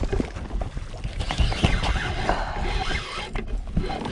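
Fishing reel being cranked while fighting a just-hooked fish, with irregular mechanical clicking and knocking.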